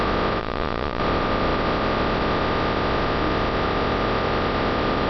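Steady hiss of a recording's background noise with a thin, steady high whine running through it.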